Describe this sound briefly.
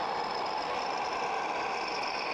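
Scale RC truck running with a diesel-engine sound from its onboard sound module, steady throughout.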